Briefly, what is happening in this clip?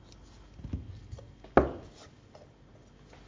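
Knocks and clicks of a portafilter and tamper being handled.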